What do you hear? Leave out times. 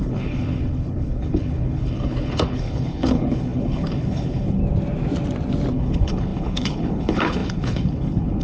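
Scattered clicks and knocks from handling a fish and gear on a plastic kayak, over a steady low background rumble.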